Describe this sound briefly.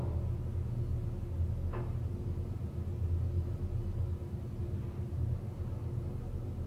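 1971 traction elevator car riding down its shaft.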